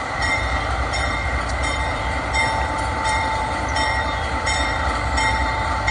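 Freight train led by two GE AC44i diesel-electric locomotives approaching slowly: a steady low engine rumble with a faint tick repeating about every 0.7 seconds.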